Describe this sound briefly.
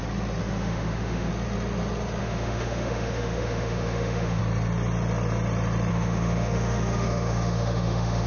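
Backhoe loader's diesel engine running steadily under load while it digs and carries soil.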